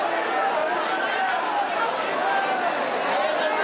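Continuous voices at a horse race, several talking at once without a break, as racehorses gallop past the finish on turf.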